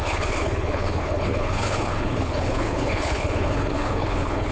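Motorcycle engine running steadily as the bike is ridden, a low throb, with brief rushes of hiss about two seconds and three seconds in.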